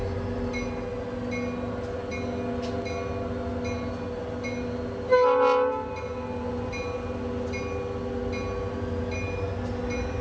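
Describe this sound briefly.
Reading & Northern diesel locomotive standing with its engine running.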